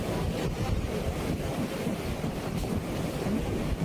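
Loud, steady rush of strong wind buffeting the microphone.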